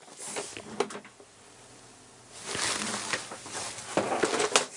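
A metal make-up case being handled: a few sharp clicks and knocks, then rustling and rummaging twice.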